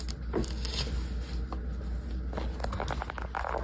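A chunk of cornstarch being crushed and crumbled, giving dry crackling crunches: a few sharp cracks early, then a dense run of crackles in the second half, over a steady low hum.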